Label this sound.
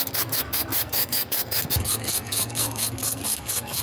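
spray can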